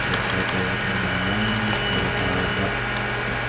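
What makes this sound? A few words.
room hum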